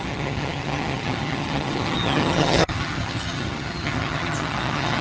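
Street traffic noise with a steady low rumble. A passing vehicle's tyre noise swells to a peak a little under three seconds in, then stops abruptly.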